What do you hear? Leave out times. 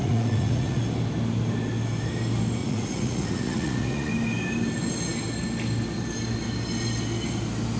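JR electric commuter trains moving along a station platform: a steady low motor hum under wheel-on-rail noise.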